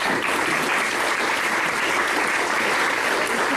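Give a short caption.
A room of guests applauding: a full round of clapping that starts at once and holds steady and loud, in response to a wedding toast.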